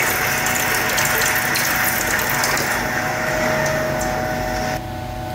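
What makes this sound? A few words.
molten metal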